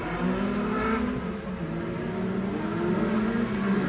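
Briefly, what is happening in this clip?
Several stock cars racing on a dirt oval, their engines revving up and falling back over and over as they accelerate and lift for the turns, many engine notes overlapping.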